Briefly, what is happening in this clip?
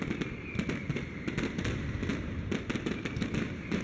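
Aerial fireworks display: a dense, continuous barrage of shell bursts, bangs and crackling.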